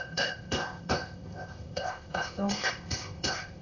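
A metal utensil scraping and knocking against the inside of a wok, about three strikes a second, each with a short metallic ring, as cooked spinach is scraped out of it.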